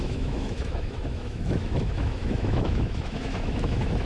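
Wind rushing over the microphone while a mountain bike rolls fast down a dirt trail, with frequent knocks and rattles as it goes over bumps.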